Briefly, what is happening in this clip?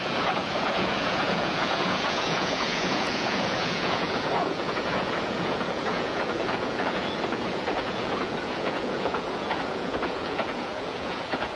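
Steam train running along the track.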